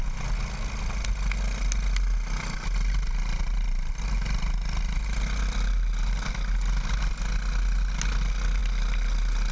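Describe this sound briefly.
Racing go-kart's small single-cylinder engine running hard at race speed, heard from on board, with a constant low rumble underneath.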